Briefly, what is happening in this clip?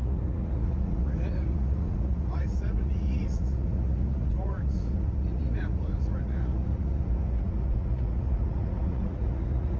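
Steady low drone of a Kenworth T680 semi truck's engine and road noise, heard inside the cab while cruising at highway speed, with scattered short clicks and rattles.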